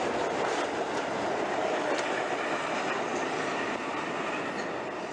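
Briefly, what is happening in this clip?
R160 New York City subway train running past along an elevated station platform, its wheels clattering over the rail joints.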